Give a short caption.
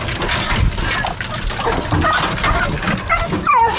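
Beagle pups yipping and whining in short, high, bending calls.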